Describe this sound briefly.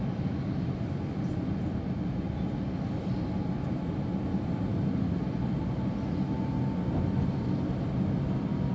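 Small car, a Daihatsu Ayla, driving through city traffic, heard from inside the cabin: a steady low rumble of engine and tyres.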